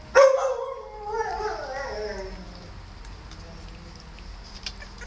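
A dog gives one loud yelp about half a second in that trails off into a wavering, falling whine lasting about two seconds.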